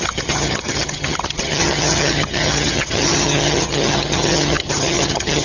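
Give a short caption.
Steady noise of riding a motorbike through light rain on a wet road, with frequent crackles on the microphone from wind and raindrops.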